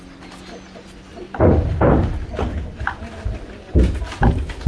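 A run of irregular dull knocks and thuds, about seven in three and a half seconds, starting about one and a half seconds in, with the two loudest close together near the start of the run.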